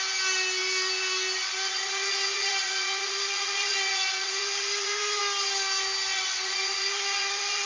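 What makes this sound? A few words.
die grinder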